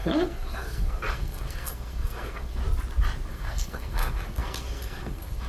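Dog tugging hard on a toy in play: one short rising vocal sound from the dog near the start, then scattered scuffs and clicks of the struggle.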